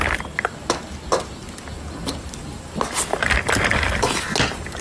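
Heeled sandals clicking on a concrete floor as a woman walks: a few scattered heel strikes, then a quicker run of clacks in the second half.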